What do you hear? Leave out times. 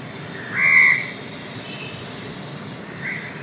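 Crows cawing.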